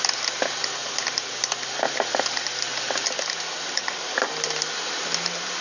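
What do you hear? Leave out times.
Plastic and metal parts clicking and rattling as a plastic handle is fitted onto an angle-grinder chainsaw attachment.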